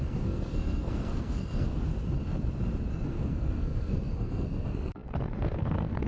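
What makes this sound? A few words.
wind noise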